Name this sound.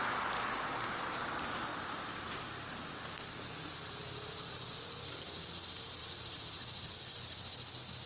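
insects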